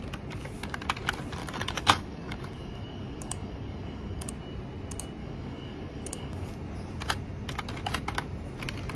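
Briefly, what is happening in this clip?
Typing on a computer keyboard.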